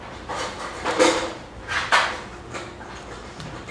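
A soft blanket being handled and unwrapped: several short rustling swishes, the loudest about a second and two seconds in.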